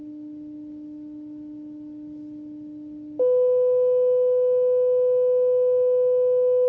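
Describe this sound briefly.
A smartphone's speaker playing a steady 300 Hz sine tone from the phyphox tone-generator app.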